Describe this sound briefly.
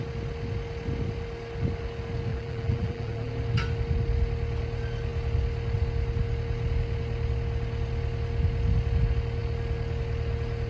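Engine running steadily with a constant hum, swelling a few times into louder low rumbles.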